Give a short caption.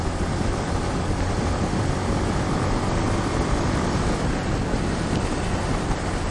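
Honda CB Twister's single-cylinder engine running steadily at highway cruising speed, mixed with heavy wind rush on the rider's microphone.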